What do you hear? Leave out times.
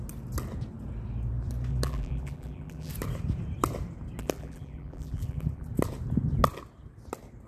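Pickleball rally.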